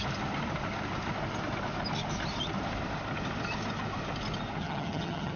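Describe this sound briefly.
Heavy diesel earthmoving machinery running steadily, its engine note dropping to a lower pitch at times, with scattered clicks and knocks.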